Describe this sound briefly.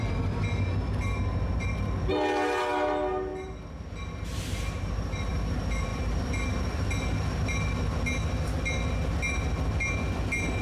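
NYS&W GP40 diesel locomotive hauling a freight train, its engine a heavy steady rumble as it approaches.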